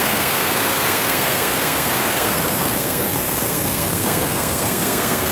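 Pressure cooker whistle releasing a jet of steam: a loud, even hiss that starts and cuts off abruptly, lasting about six seconds.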